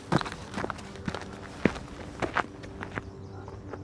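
Footsteps of a person climbing down off a boulder and walking away over stony ground: a string of irregular steps and scuffs.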